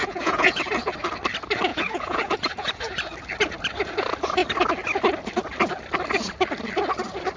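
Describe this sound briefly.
A mixed flock of ducks (pintails, wigeon, mallards, Muscovy ducks, rosy-billed pochards) feeding on scattered grain right at the microphone: a busy, continuous clatter of bills pecking and dabbling at the grain and ground, with quacks and calls among it.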